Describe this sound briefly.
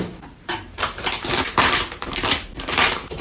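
Plastic packaging crinkling and rustling as wrapped household goods are handled, broken by frequent sharp taps and knocks as items are set down on shelves.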